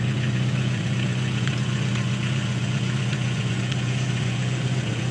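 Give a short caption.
Engine of an Orion orchard harvest platform running steadily at a constant speed.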